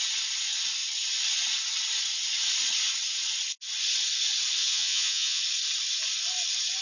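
Sliced potatoes sizzling in hot mustard oil in a pan as they are stirred, a steady frying hiss. The sound cuts out for an instant about halfway through.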